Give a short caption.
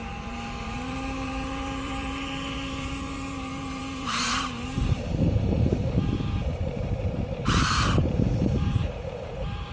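Small electric motors of a radio-controlled toy excavator whining and changing pitch as it works its arm and bucket, with crackling and scraping as sand is scooped and dropped into a toy dump truck's bed, and a few short hissing bursts.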